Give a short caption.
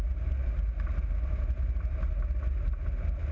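Steady, loud rush and rumble of wind buffeting the microphone of a glider-mounted camera as a hang glider flies through the air.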